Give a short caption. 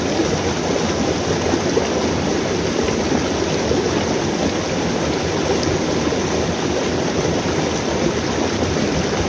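A small stream rushing steadily as it pours over a rocky step into a pool, a constant splashing of white water.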